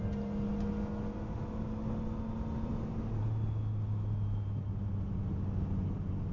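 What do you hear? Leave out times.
Yamaha MT-09 three-cylinder motorcycle engine running steadily while riding.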